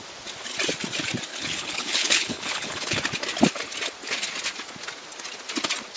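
Footsteps crunching and scuffing over gravelly dirt, with scattered small knocks and one sharper thump about three seconds in.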